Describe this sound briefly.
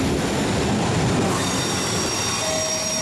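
Electric-hauled double-deck passenger train passing close by: a steady rumble of wheels on rail with clicking over the joints and high-pitched wheel squeal.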